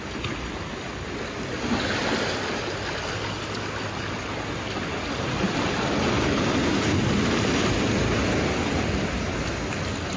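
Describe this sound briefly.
Small ocean waves washing in over rocks and a pebble shore.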